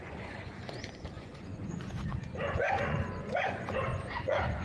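A dog barking three times, a bit under a second apart, starting about two and a half seconds in.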